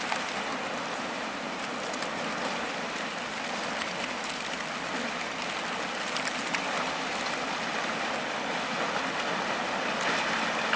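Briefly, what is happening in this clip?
Lake freighter Paul R. Tregurtha pushing through broken ice: a steady rushing, crackling noise with a faint low hum, growing slowly louder as the ship comes closer.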